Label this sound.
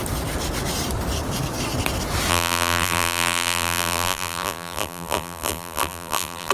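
wood rubbing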